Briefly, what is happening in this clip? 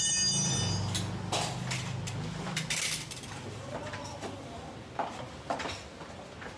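Steel hand tools and suspension parts clinking and clanking during a front shock absorber replacement.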